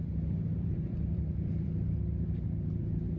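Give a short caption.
A steady engine running at an unchanging pitch, a constant low hum.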